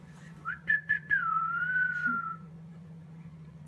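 A person whistling a short phrase: a quick rise to a high held note, then a slow slide down with a waver, lasting about two seconds. A steady low hum runs underneath.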